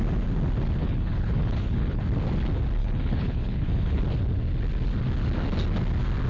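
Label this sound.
train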